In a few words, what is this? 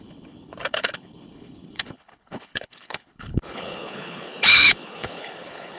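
saucepan; cordless drill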